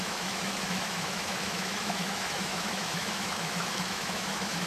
Strawberry creek running through the Berkeley campus.. I was surprised to se a number of craw fish in it...